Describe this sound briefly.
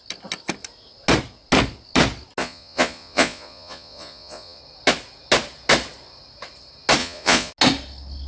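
Repeated hammer blows: scattered single and paired strikes.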